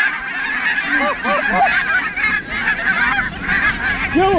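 A large flock of geese calling as it flies over, a dense chorus of many overlapping high calls. A few louder, lower honks stand out about a second in and again near the end.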